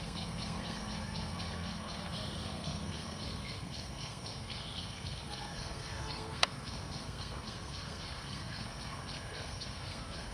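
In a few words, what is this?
outdoor ambience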